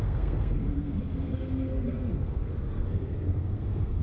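Scania 114 truck's diesel engine running hard under load as it drags a weight-transfer pulling sledge, a loud, steady, deep drone.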